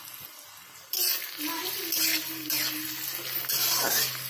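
Sliced onions and green chillies sizzling in hot oil in a kadai as a metal spatula stirs them, clicking and scraping against the pan about four times. The sizzle starts loudly about a second in, with a steady low hum underneath.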